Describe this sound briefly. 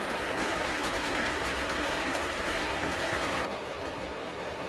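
Lionel GG1 model train with freight cars running on layout track: a steady rolling clatter of wheels over the rails. It grows louder as the train comes close.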